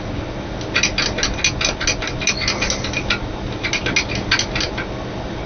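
Front-panel push buttons of an Advantest R6142 programmable DC voltage/current generator being pressed over and over, faint sharp clicks about four or five half a second in three runs with short pauses between. They step the calibration value up at the 1.6 mA calibration point.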